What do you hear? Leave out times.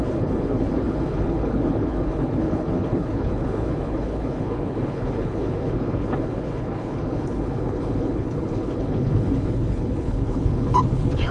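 Road and engine noise heard inside a moving car.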